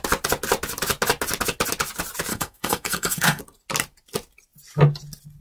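Tarot cards being shuffled in the hands: a fast, dense run of card-edge flicks for about three seconds, then a few separate, louder snaps of cards.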